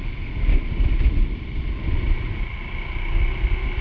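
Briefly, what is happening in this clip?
Honda Super Cub C125's single-cylinder four-stroke engine and exhaust running as the bike is ridden, with wind buffeting the microphone. The low rumble rises and falls with the throttle.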